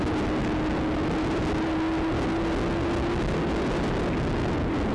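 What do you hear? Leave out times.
Motorcycle engine accelerating.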